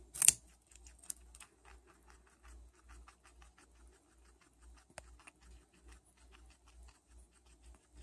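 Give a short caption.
Guinea pig gnawing a hand-held carrot: a fast, steady snipping crunch of its incisors biting off small pieces.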